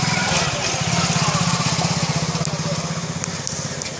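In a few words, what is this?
engine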